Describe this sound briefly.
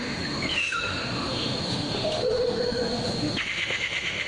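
Insect chorus with a steady high-pitched drone.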